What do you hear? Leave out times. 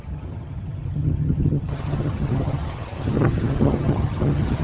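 Gusty wind buffeting the microphone: a low rumble that rises and falls.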